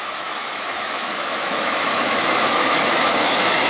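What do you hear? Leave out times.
Old JNR-design limited express electric multiple unit passing at speed on the main line.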